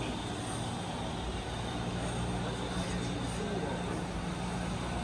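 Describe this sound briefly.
Steady low mechanical hum filling a large roofed ballpark.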